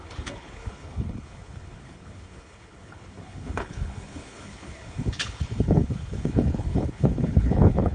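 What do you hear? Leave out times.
Wind buffeting a phone's microphone in uneven gusts, with a few sharp clicks.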